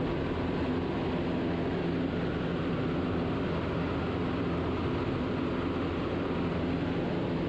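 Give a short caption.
Cessna 152's four-cylinder Lycoming engine and propeller droning steadily in cruise, heard loud from inside the cockpit, with a constant engine hum over a rushing noise.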